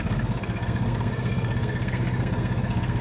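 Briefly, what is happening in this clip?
Vehicle engine idling steadily.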